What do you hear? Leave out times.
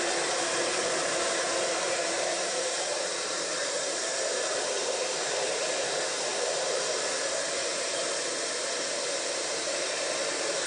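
Handheld hair dryer running steadily, blowing air over damp hair.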